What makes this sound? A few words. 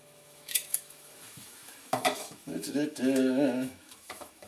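harmonica case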